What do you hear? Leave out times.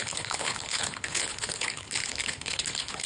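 Crinkly plastic wrapper of a packet of chocolate cupcakes being handled and pulled open by hand: continuous irregular crackling and rustling.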